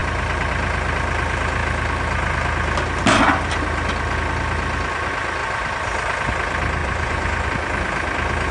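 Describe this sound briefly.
Kioti tractor's diesel engine running steadily while it drives the log trailer's hydraulic crane loading logs, with a steady higher whine over the engine note.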